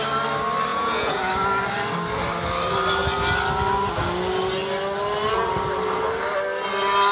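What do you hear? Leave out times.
Formula One cars' 1.6-litre turbocharged V6 hybrid engines accelerating along the track, several cars overlapping. Each engine's pitch climbs and drops back again and again as it shifts up through the gears.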